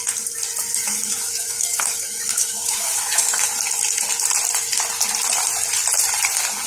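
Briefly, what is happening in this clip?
Breaded chicken nuggets deep-frying in hot oil: a steady sizzle with dense fine crackling as the pieces are added and fry.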